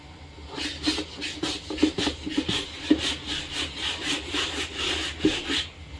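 A ball of dough rolled under the palm on a wooden board: a run of quick, faint rubbing strokes, several a second, starting about half a second in and stopping shortly before the end.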